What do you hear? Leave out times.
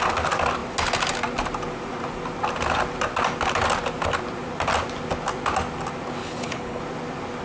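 Typing on a computer keyboard in several short bursts of key clicks with pauses between them, over a faint steady hum.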